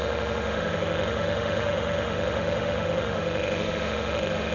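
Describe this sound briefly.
A small boat's engine running steadily while the boat moves through the water.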